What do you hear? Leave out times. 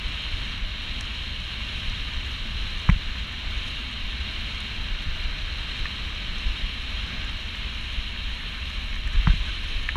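Full-suspension mountain bike riding fast down a dirt forest trail: a steady rush of wind on the microphone and tyre noise over a low rumble from the ground.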